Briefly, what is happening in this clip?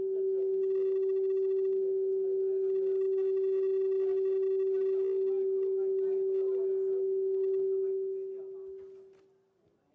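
Public-address microphone feedback.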